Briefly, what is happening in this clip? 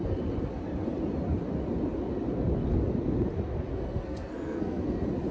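Wind buffeting the microphone: a steady, loud low rumble.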